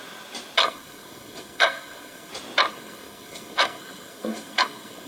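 Wind-up twin-bell alarm clock ticking quietly and slowly: a sharp tick about once a second, with a fainter tick in between.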